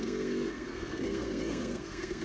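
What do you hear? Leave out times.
KTM dirt bike engine under way, its pitch rising and falling again and again as the throttle is opened and closed.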